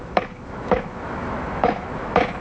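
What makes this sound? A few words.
hammer handle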